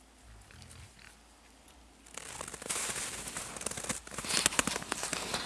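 Wild boar snuffling and rooting in the snow right at the mesh fence, close up: a crackly crunching full of sharp clicks that starts about two seconds in after a quiet start.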